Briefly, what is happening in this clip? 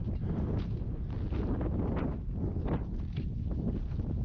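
Wind buffeting the microphone with a heavy, steady rumble, over the irregular crunch of boots on loose volcanic scree.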